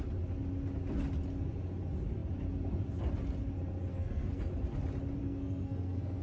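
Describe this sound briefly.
Caterpillar 320C excavator's diesel engine running steadily under load, heard from the operator's cab, with a hydraulic whine that comes and goes as the boom and bucket are worked. A few brief rushes of noise sound as the bucket digs.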